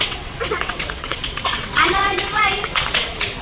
Tsingy de Bemaraha Strict Nature Reserve, Madagaskar - kids playing near Tsingy de Bemaraha Strict Nature Reserve
kids playing near Tsingy de Bemaraha Strict Nature Reserve
Province de Mahajanga, Madagascar, 5 February 2006